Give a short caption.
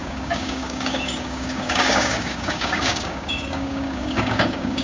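Caterpillar hydraulic excavator's diesel engine running steadily, its pitch stepping up and down as the hydraulics take load. Three clusters of clattering knocks and thuds come as the steel bucket digs into earth and drops its load into the dump truck's bed.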